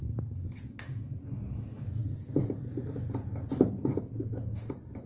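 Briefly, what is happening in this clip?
Stainless steel push-down spinning whisk being worked by hand: the handle slides along the spiral shaft and the wire head spins, giving light metallic clicking and rattling.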